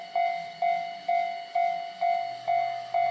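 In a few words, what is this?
crossing bell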